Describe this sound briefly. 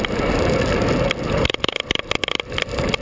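Steady running noise of a vehicle on the move, engine and wind, picked up by an onboard camera, with many brief sharp dips and dropouts in the sound.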